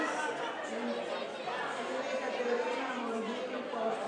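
Several people talking over one another in a large room, a woman's voice close on a microphone among the chatter.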